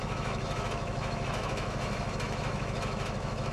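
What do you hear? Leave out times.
Wood-Mizer LT15 sawmill's Kohler 17 hp diesel engine running steadily.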